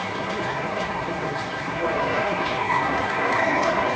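O-scale MTH RailKing SD45 model locomotives and freight cars running on the layout's track: a steady whine with a few held tones, and light, irregular clicking of wheels on the rails.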